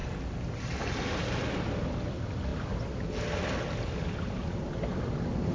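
Waves washing in, surging twice in a rush of hiss, about a second in and again a little past the middle, over a steady low rumble of wind on the microphone.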